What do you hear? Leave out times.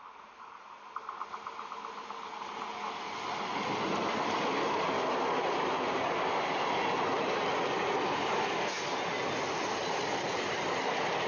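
Indian Railways electric multiple unit (EMU) local train approaching and running past close by.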